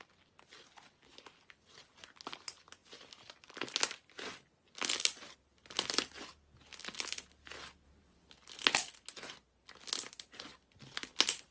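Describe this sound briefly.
Hands squeezing, folding and pulling apart thick white slime, giving an irregular run of crackling, crinkly pops.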